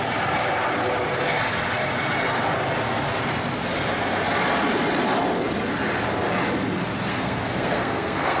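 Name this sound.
jet engine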